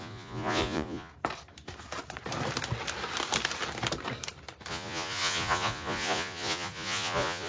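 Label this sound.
plastic film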